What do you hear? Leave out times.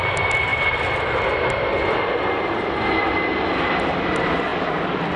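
Boeing 747-400 jet engines at takeoff thrust as the airliner lifts off and climbs past.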